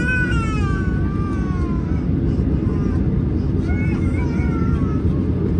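Steady low rumble of engine and air noise inside a Boeing 737-800's cabin as it taxis slowly. A high, wavering cry rises and falls over it twice, once at the start and again about four seconds in.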